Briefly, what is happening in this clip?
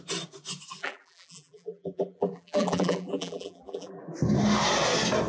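Hand scraping and rubbing strokes in several short bouts.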